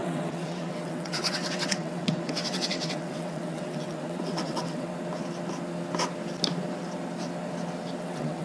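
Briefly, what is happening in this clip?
Pencil scratching as it marks thin wooden parts, with scattered light clicks and taps as the pieces are handled and set down. A faint steady hum runs underneath.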